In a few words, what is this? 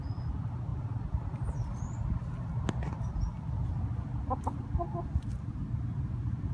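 chicken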